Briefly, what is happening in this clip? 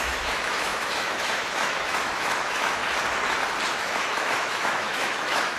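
Audience applauding: the clapping breaks out suddenly and keeps going at a steady level.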